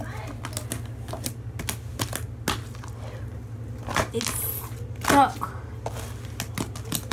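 Slime being squeezed, stretched and pressed by hand, giving a string of small clicks and pops with a few sharper pops near the middle.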